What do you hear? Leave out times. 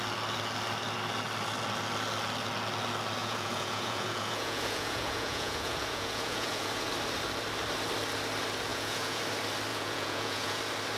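Allis-Chalmers 190XT tractor engine running steadily under load while pulling a Gehl 750 forage harvester that is chopping corn for silage.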